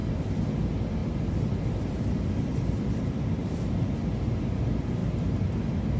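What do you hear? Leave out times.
Steady low rumble of a running car, heard from inside the cabin.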